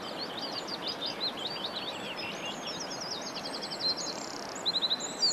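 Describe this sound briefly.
Several small songbirds singing rapid, high-pitched trills and chirps that overlap one another, coming in spells with short lulls, over a faint steady hiss.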